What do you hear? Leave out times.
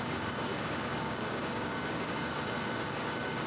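Steady hum and hiss of laboratory machinery, with several steady whining tones held over an even noise and no change in level.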